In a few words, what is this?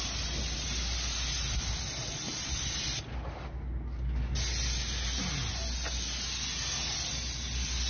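paint sprayer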